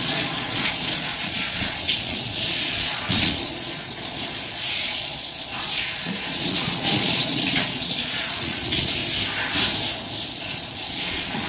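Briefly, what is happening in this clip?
Handheld shower head spraying water steadily over a wet dog's coat and onto the shower floor.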